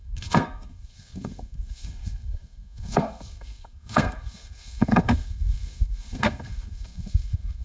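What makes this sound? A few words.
knife chopping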